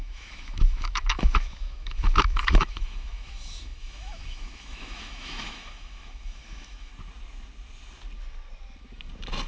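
Snowboard scraping over snow in a few short, loud strokes between about a half and two and a half seconds in, over wind rumbling on the microphone.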